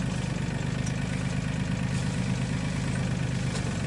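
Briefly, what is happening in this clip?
Mahindra 2516 compact tractor's diesel engine running steadily, heard from the operator's seat.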